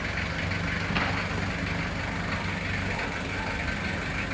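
An engine idling steadily, a low drone, with one short knock about a second in.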